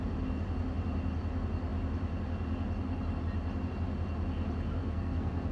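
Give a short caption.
Departing passenger train: the steady low drone of diesel-electric locomotive CLP12 hauling stainless-steel carriages, with rolling wheel noise.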